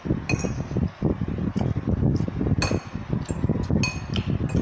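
Metal forks clinking against bowls several times, with sharp ringing taps, over the sound of noodles being slurped and eaten.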